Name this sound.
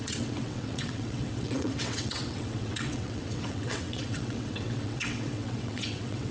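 chewing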